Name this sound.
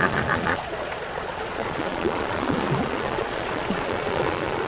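lake water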